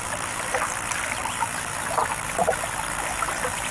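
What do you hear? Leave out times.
Kayak paddle strokes in creek water.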